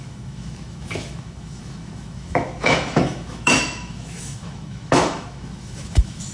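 About six sharp clinks and knocks of a stainless steel cup being handled and set against a hard surface, starting some two seconds in. Two of them ring briefly like struck metal.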